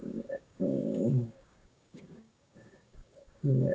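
A woman's drawn-out hesitation sounds, two low 'uh'/'mm' noises in the first second and a half, then a pause and a short 'yeah' near the end.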